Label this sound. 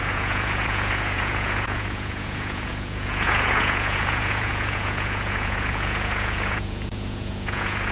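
noise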